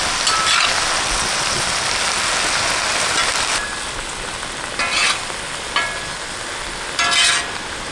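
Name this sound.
frying food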